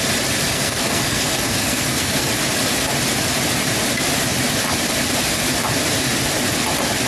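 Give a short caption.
Heavy rain falling steadily on pavements, roofs and parked cars, an even hiss.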